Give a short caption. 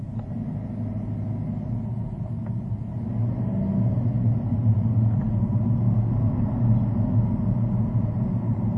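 Car driving along a road, heard from inside the cabin.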